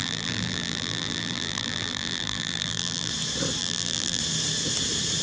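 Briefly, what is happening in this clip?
Steady outdoor background drone.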